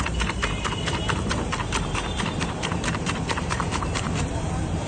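Eggs being beaten by hand in a steel tumbler: the utensil clinks rapidly against the metal, about six clicks a second, and stops near the end.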